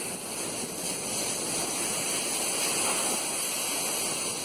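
Ocean surf breaking and washing up a sandy beach, a steady rushing.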